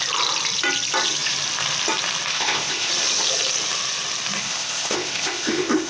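Sliced onions sizzling in hot oil in an aluminium pot as they are fried toward light brown, stirred with a steel ladle that scrapes and clinks against the pot now and then.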